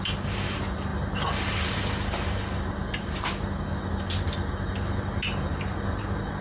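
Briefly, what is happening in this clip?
Mouth sounds of someone tasting a mouthful of beer: sharp lip smacks and tongue clicks, three of them plainly.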